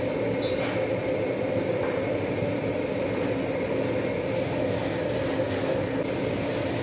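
Steady roar of a commercial gas wok burner running at full flame, with a couple of light clinks of a ladle against the wok near the start.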